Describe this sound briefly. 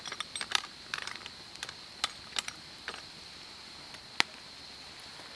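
Wood campfire crackling, with sharp, irregular pops and clicks scattered throughout, over a steady high-pitched insect drone.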